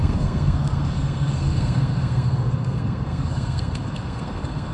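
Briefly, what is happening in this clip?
Steady low rumble of road traffic.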